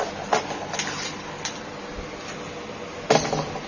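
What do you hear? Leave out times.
Small die-cast metal toy trucks clicking and knocking as they are handled and set down on a wooden table: a few scattered taps.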